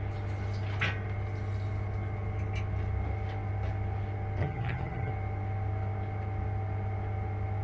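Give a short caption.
Small electric brewing pumps running with a steady electric hum while wort and sparge water are pumped between the mash tun and boil kettle. A few light clicks and knocks come from the valves and fittings being handled.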